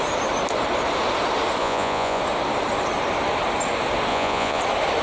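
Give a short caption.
Train hauled by an SBB Re 620 electric locomotive approaching from far off: a steady rolling rumble of wheels on rail that grows slowly louder.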